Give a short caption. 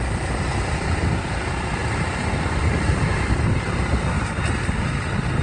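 Small motorcycle engine running steadily while riding along, with wind rumbling on the microphone.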